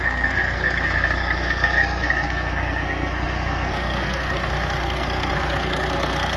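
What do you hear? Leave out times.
1989 White truck's turbocharged diesel engine idling steadily.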